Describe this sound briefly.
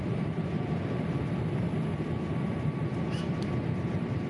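Steady cabin noise of a Boeing 787 Dreamliner in cruise, heard from inside the cabin: an even, unbroken rush of airflow and its Rolls-Royce Trent 1000 engines, with a faint steady whine above it.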